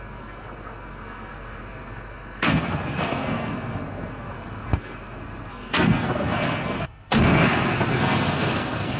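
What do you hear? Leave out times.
120 mm semi-automatic mortar in a Patria NEMO turret on an AMPV firing.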